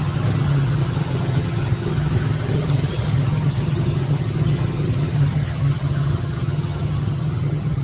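Steady low engine drone of a motor vehicle running, holding an even pitch throughout.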